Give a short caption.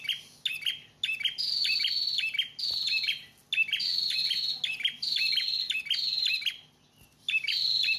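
Caged prenjak trotol singing continuously.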